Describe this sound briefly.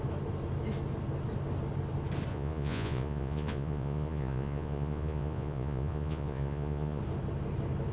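NABI 416 transit bus's diesel engine idling steadily, heard inside the cabin near the back while the bus stands at a light.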